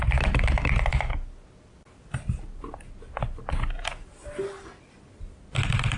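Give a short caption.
Fast, continuous typing on a TM680 mechanical keyboard with lubed KTT Strawberry linear switches and a polycarbonate plate.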